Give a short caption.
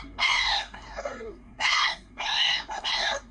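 A 20-day-old Great Dane puppy whining and squealing.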